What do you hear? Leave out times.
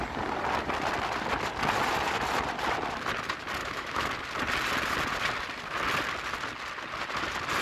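Running noise of an Indian Railways express train heard from its open coach door: a steady rush of wind on the microphone with wheels clattering irregularly over the track.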